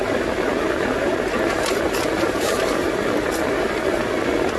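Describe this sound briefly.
Steady hum of a car running inside its closed cabin, with a few short clicks and smacks from someone chewing food.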